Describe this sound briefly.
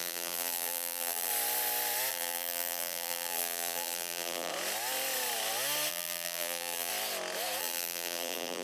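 Powered pole saw cutting brush and small limbs.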